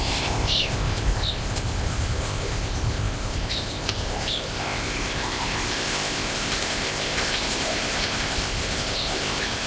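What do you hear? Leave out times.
Outdoor nature ambience: a steady hiss with short bird chirps scattered through it, about eight in all.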